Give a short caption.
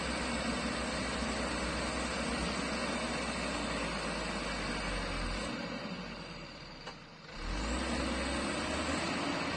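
Mitsubishi Colt Diesel truck's diesel engine working hard under load as the truck crawls through thick mud.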